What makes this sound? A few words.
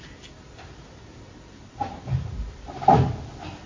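dancer footsteps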